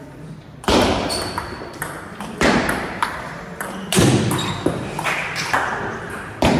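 Table tennis rally: the celluloid-type ball being struck by rubber-covered paddles and bouncing on the table, a series of sharp clacks and short pings that start with the serve about half a second in. The hits echo in a large sports hall.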